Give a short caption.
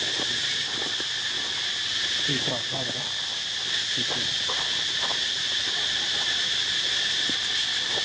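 A steady, high-pitched insect chorus drones without a break.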